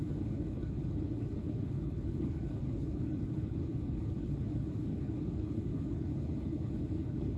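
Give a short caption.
Steady low rumble of cabin noise inside a Boeing 737-800 in flight, from its engines and the air around the airframe, unchanging throughout.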